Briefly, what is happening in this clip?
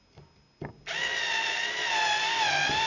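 Electric drill-driver driving screws into the cover of the box.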